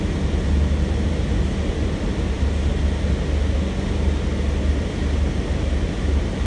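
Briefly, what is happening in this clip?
Steady low rumble heard inside a Sydney Trains K set double-deck electric train carriage running at speed, with no break or change.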